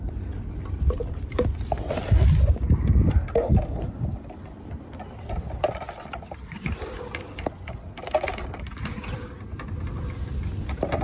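Handling sounds of a telescopic carbon fibre fishing pole being pushed back up as an antenna mast: scattered sharp clicks and knocks, with low rumbling handling noise on the microphone between about one and a half and three and a half seconds in.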